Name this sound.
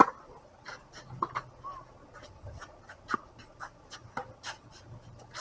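tennis ball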